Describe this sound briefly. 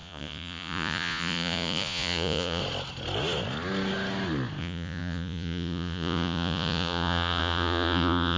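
Dirt bike engines revving up and down over and over.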